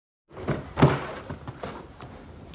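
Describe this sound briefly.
A boxed item being handled and turned over in the hands: a string of irregular light knocks and soft rustles.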